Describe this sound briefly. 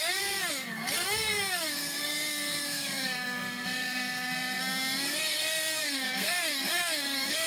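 Small nitro glow-fuel engine of an FTX Zorro RC truck firing up and running on test after a rebuild.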